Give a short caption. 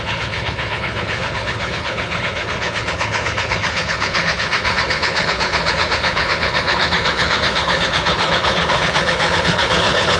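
Puffing Billy narrow-gauge steam train, led by NA class locomotive 12A with NGG16 Garratt 129 at the rear, working hard up the grade into Cockatoo, its fast exhaust chuffing mixed with wheels on the rails.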